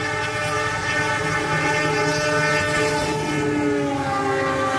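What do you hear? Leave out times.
CC206 diesel locomotive's horn sounding one long continuous blast.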